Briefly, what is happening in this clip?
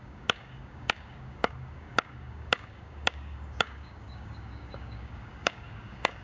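A fixed-blade knife being batoned into an ornamental pear-wood branch.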